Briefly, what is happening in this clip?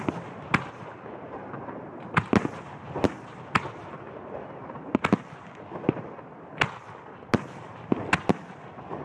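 Aerial fireworks shells bursting in a rapid, irregular barrage of sharp bangs.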